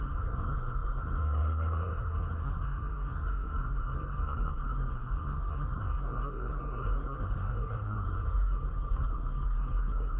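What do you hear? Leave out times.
Rotax Max 125cc two-stroke kart engine heard onboard, running at reduced speed with its pitch rising and falling gently as the race is red-flagged.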